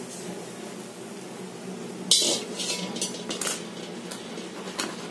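Steel kitchen utensils clanking: one loud clank about two seconds in, as the steel pot is set down after pouring, then a run of lighter metallic clinks.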